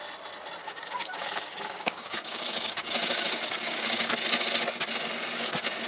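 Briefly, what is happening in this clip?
Scrubbing of a corroded die-cast model car body shell.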